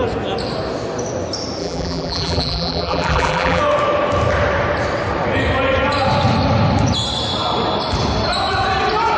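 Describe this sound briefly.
Basketball bouncing on a hardwood court during a game, with players' and spectators' voices ringing through a large gym.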